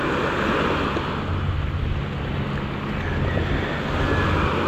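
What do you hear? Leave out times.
Small waves breaking and washing over a pebbly shore, with wind buffeting the microphone and a low engine hum underneath.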